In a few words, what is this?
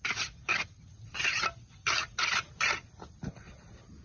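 scraping tool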